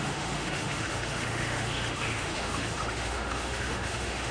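A steady rushing, water-like noise with a low steady hum beneath it.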